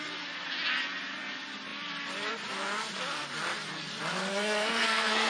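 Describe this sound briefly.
Several autocross touring-class cars racing on a dirt track, their engines revving up and down through gear changes.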